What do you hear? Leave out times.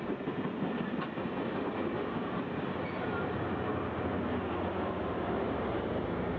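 Caltrain bi-level commuter cars rolling past close by over a grade crossing, with the wheels clattering on the rails.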